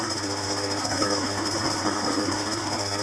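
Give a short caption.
Metalworking lathe running with a steady hum as it turns a cast model-engine flywheel.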